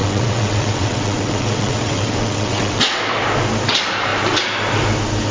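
Steady low hum of running machinery, with three sharp metallic clacks about three, four and four and a half seconds in as the latch and handle of a sheet-metal oven door are worked.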